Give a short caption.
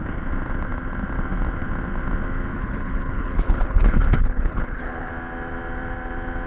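1992 Aprilia Classic 50 Custom moped's 50 cc two-stroke engine running at cruising speed.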